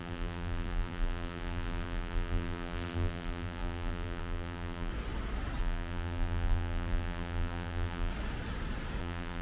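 Road traffic passing on wet streets: a steady wash of tyre noise with a low rumble. A short hiss cuts in briefly about a third of the way through.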